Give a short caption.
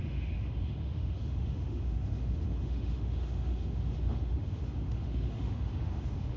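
Tokaido Shinkansen train running at speed, heard inside the passenger cabin: a steady deep rumble from the wheels on the rails, with a faint high whine that comes and goes.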